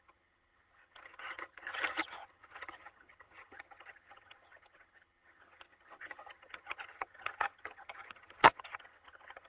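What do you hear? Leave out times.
Rustling and crackling in dry leaf litter and brush, coming in irregular spells.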